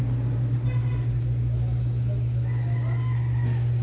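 A loud steady low hum, with faint drawn-out bird calls over it: a short one about a second in and a longer one lasting about a second near the end.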